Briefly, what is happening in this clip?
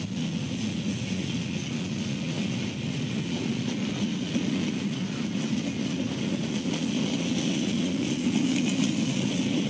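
Freight train cars rolling past at speed.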